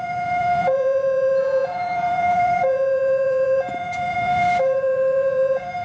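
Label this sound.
level crossing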